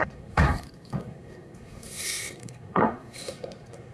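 Scattered soft knocks and clicks of handling, with a short rustling hiss about two seconds in and a louder knock about three seconds in.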